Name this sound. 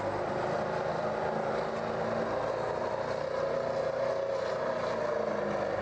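diesel truck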